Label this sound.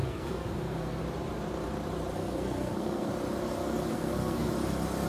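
motor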